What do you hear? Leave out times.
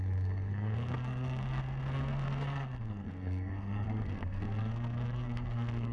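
Snowmobile engine running steadily, its pitch sagging and recovering several times as the throttle is eased and opened again.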